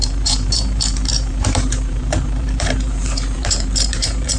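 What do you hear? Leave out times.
Small screwdriver turning screws down into a laptop's heatsink mounts: many quick, irregular light clicks of metal on metal as the tip seats and turns in the screw heads.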